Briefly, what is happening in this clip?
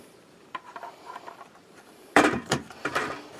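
Parts of an FN PS90 clicking and clacking as it is reassembled: the trigger pack and barrel assembly are fitted back into the polymer frame, with parts knocking on the wooden table. The sharp clicks come at irregular intervals, with quieter stretches between.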